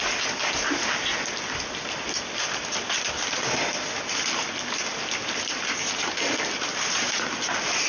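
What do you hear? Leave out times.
Litter of puppies eating dry kibble from a plate: a busy, irregular crunching and clicking of kibble being chewed and nudged about.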